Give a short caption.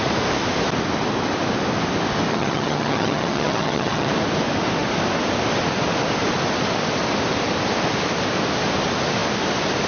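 Steady loud rush of whitewater in a mountain river's rapids.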